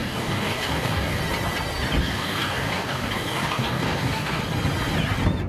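Cordless drill running and boring through the sheet-metal return of an air handler, with a steady high whine. It stops near the end.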